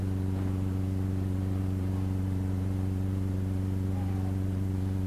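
Steady low electrical hum with a row of evenly spaced overtones, unchanging throughout.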